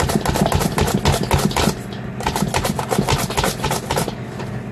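Cucumber being pushed back and forth across a V-blade mandoline slicer with a hand guard, set for thick slices. Each stroke makes a quick slicing click, several strokes a second, easing off about four seconds in.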